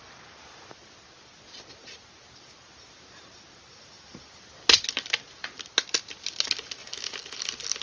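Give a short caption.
Blocks of gym chalk being snapped and crushed by hand: sharp cracks and dry crunching, with fragments and powder crumbling between the fingers.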